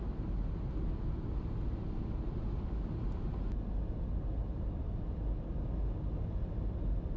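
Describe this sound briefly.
Steady road and engine noise inside a car's cabin cruising at highway speed, about 70 mph: an even, low rumble.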